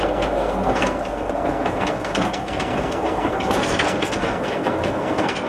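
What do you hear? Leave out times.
Cab ride on the footplate of a Corpet-Louvet 0-4-0 steam tank locomotive under way: a steady din of wheels clattering over the rails and the cab rattling and clanking, with many sharp knocks throughout.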